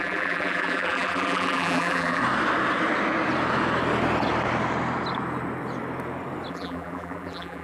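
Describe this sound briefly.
Road traffic.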